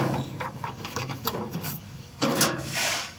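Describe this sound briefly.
Handling noise of stiff insulated power cables being bent and pushed into an electricity meter's terminal block: rustling scrapes and light clicks in several bursts.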